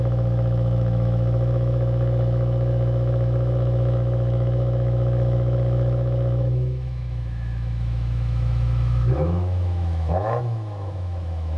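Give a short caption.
2016 Subaru WRX turbocharged flat-four started through a FactionFab axle-back exhaust.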